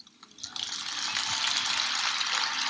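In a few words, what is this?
applause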